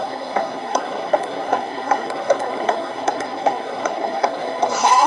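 A Tamiya MAN TGX RC truck's sound unit playing a simulated diesel engine at idle: a steady hum with a regular knock, about five knocks every two seconds. Near the end there is a short hiss of air, the truck's simulated air-brake release.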